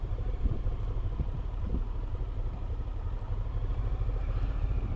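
Motorcycle engine running at low speed, heard on board as a steady low rumble.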